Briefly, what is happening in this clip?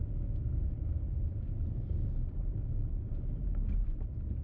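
Car driving slowly on a snowy forest track: a steady low rumble of engine and tyres.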